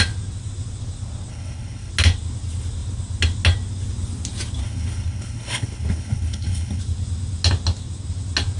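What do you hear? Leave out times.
Side-cutting can opener being cranked around the bottom rim of an aerosol spray can: runs of rapid clicking from the turning gear, with single sharper clicks between.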